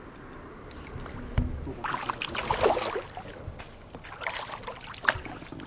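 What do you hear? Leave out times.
Hooked largemouth bass thrashing and splashing at the water's surface beside the boat in several bursts.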